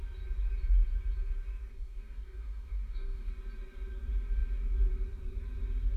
Kriaunos., Lithuania, observation tower
contact microphones on the metalic construction of 36 meters observation tower
5 June 2016, 15:15